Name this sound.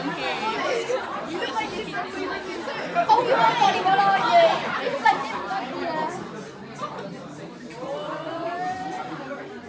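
chatter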